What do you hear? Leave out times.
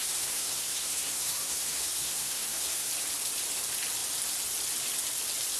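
Steady hiss of monsoon rain falling.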